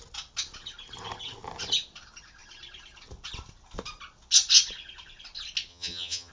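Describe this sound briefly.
Pet budgerigars chattering and chirping.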